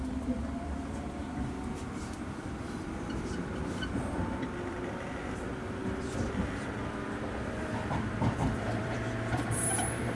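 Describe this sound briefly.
Onboard sound of a JR Kyushu 103 Series 1500-subseries electric train's motor car under way: the traction motors whine with several tones rising steadily in pitch as the train gathers speed, over running noise from the wheels and rails.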